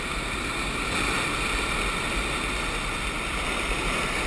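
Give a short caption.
Small waves washing in around rocks at the shoreline, a steady gentle wash of surf that swells and eases.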